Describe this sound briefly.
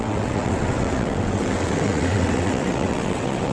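Road traffic on a city street.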